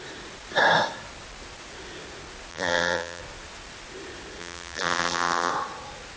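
A person breathing out hard three times, heavy sighing exhalations about two seconds apart, the last one longer. It is the breathing of someone winded from heaving a fallen motorcycle back upright.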